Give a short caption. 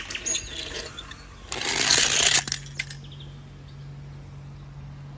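Small birds chirping in series of short, quickly repeated high notes.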